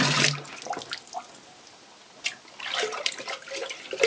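Liquid poured from an enamel pot into a wooden barrel of wort, splashing loudly for under a second and then stopping. Scattered drips and small splashes follow, with a busier patch of splashing near the end.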